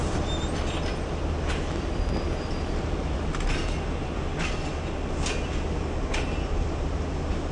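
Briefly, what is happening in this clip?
13 Up Awam Express passenger coach running along the track, heard from on board.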